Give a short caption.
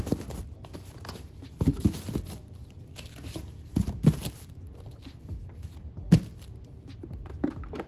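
Plastic packaging wrap crinkling and rustling as packing material is handled inside a pressure cooker's metal inner pot, with irregular knocks and clicks.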